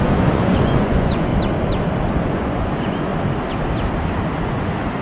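Several short, high bird chirps, most of them between about one and four seconds in, over a steady rushing noise.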